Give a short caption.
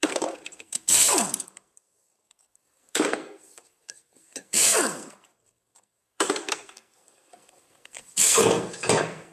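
Pneumatic impact wrench rattling in a dozen or so short bursts, each ending in a falling whine as the air tool spins down, while it undoes the flywheel bolts on a seized diesel engine.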